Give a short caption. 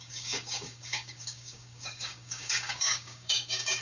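Small metallic clicks and taps of brass lamp socket parts being handled and fitted together, scattered and irregular.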